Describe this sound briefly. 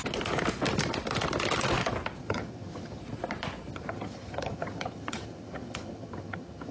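Kitchen scissors snipping kimchi in a glass bowl.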